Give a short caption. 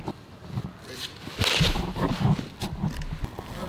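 Baseball bat hitting balls in a batting cage.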